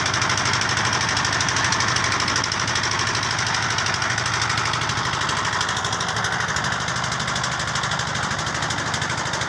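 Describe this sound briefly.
A river boat's engine running steadily, a low, even drone.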